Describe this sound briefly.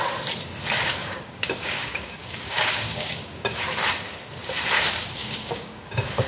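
Hands mixing a raw dumpling filling of shredded vegetables and meat in a glass bowl: irregular squishing and rustling strokes with small knocks against the glass.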